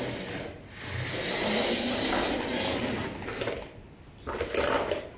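Small electric drive motor and gears of a toy RC truck whirring in surges as it drives across a tabletop. It stops about three and a half seconds in, and a brief louder knock follows about a second later.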